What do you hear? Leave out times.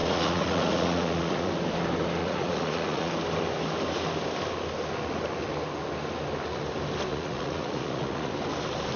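Large sportfishing boat's inboard engines running with a low, pulsing throb as the hull pounds through breaking waves, with wind buffeting the microphone.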